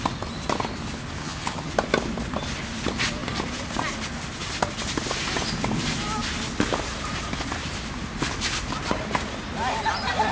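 Tennis rally: rackets striking the ball at irregular intervals, with players' footsteps on the court.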